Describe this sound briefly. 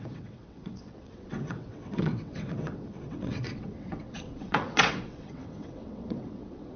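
Benchtop drill press motor running steadily while drilling aluminium.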